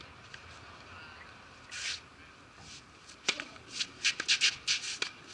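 A tennis serve: a sharp crack of racket on ball about three and a half seconds in, followed by a quick run of scuffing, scraping footsteps on the court surface as the server rushes forward, with another racket-on-ball strike a little later.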